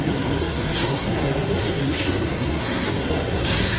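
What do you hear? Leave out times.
Coal train's freight cars rolling past close by: a steady rumble and clatter of steel wheels on rail, with high-pitched wheel squeals several times.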